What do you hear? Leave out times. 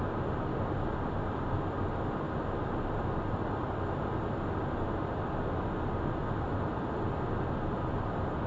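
Steady in-flight cockpit noise of a Cessna Citation 501: its twin turbofan engines running and air rushing past, even and unchanging throughout.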